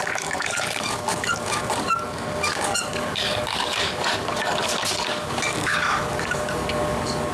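Water running from an Odyssey Argos lever espresso machine's group and portafilter into a metal funnel during a test shot, with small metal clicks and clinks of the lever and portafilter.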